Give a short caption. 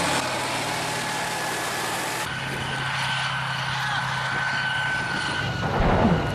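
Battle sounds cut together: the engines of tracked armoured vehicles (tanks and an infantry fighting vehicle) running with a low steady drone, under repeated gunshots and heavier artillery-like firing.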